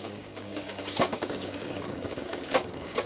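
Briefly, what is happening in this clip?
Two Beyblade Burst tops, one a heavy Guilty Longinus Charge Metal Dash combo, spinning in a plastic stadium with a steady whir, clashing with sharp clacks several times.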